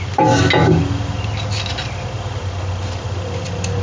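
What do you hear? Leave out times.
Hands working sealant around a tractor's axle hub flange: faint scrapes and small metal clicks against the wheel studs and flange.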